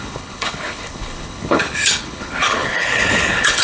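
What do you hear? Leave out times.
Metal knife and spatula clinking and scraping against a plastic cutting board and a plate as flatbread pizza slices are lifted and served. A handful of sharp clinks.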